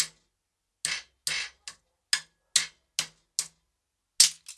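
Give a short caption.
Metal wrench knocking against 3D-printed plastic test parts clamped in a steel bench vise.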